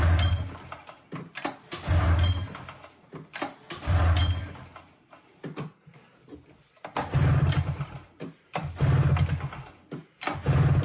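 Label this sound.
snowmobile engine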